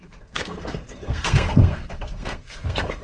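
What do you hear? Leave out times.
Irregular clicks, knocks and rustling of a baited longline and its hooks being paid out of a crate over the side of an outrigger boat, over gusty wind and water noise.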